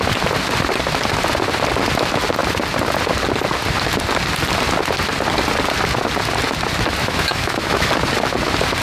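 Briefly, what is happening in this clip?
Heavy rain falling steadily: a dense, even hiss of countless small drop impacts that holds unchanged throughout.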